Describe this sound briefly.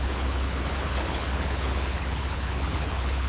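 Fishing charter boat under way: a steady low engine drone under a loud, even rush of wind and water.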